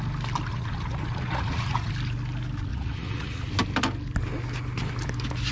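Steady low hum of a boat's motor with water trickling and lapping against the hull, and a few sharp knocks, the clearest about three and a half seconds in and near the end.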